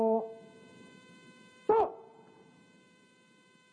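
A brass instrument holds a long, loud note that stops about half a second in, dipping slightly in pitch as it ends. About two seconds in, one short note sounds that rises and falls. After it only a faint steady hum is left.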